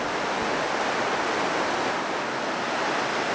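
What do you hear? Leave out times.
Whitewater river rapids rushing below a footbridge, a loud, steady wash of water noise.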